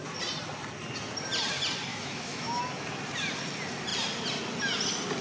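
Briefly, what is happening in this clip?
Outdoor ambience: many short, scattered high chirps and calls from small animals over a faint steady background hiss, with light ticks and rustles.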